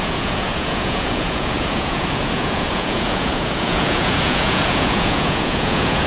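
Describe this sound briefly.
Steady rush of Niagara Falls' water pouring down, heard close up. The noise is loud and even.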